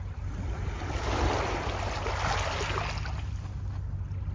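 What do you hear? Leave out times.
Small lake waves lapping over a pebble beach.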